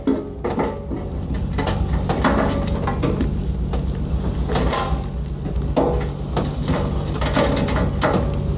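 1973 Diamond Reo dump truck's inline gasoline engine running steadily while the raised bed tips out a load of dirt, the dirt sliding and pouring past the tailgate with an uneven rattle and clatter.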